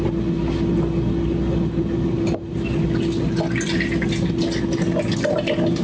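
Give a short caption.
A kitchen appliance runs with a loud, steady mechanical hum that holds one constant tone. Over it come the rustle and crinkle of a paper sauce-mix packet and a milk carton being handled, in short clicks and scrapes.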